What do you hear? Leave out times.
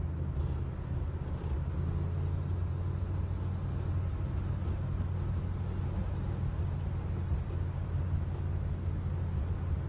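1969 Chevrolet Camaro SS's big-block V8 and exhaust heard from inside the cabin while driving, a steady deep drone with road noise.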